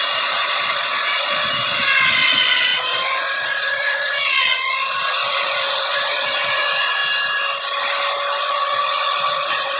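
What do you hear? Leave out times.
Handheld electric wood router running at speed and cutting a circular speaker hole in a wooden board: a steady high whine over the rasp of the bit in the wood.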